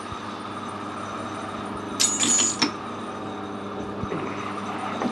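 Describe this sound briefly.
Scattered metallic clinks and knocks from a metal lathe's three-jaw chuck as a stainless steel bar is fitted into its jaws and the chuck is tightened with its key.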